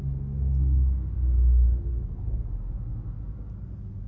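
A low rumble that swells loudest in the first half, with faint held tones beneath it.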